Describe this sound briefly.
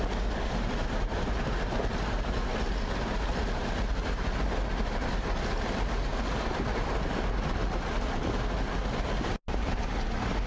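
Steady road and wind noise of a car driving at highway speed, heard from inside the cabin.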